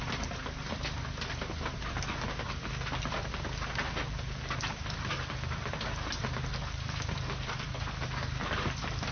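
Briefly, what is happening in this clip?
Rain pattering steadily on a corrugated metal roof, a dense run of small ticks with a steady low hum beneath.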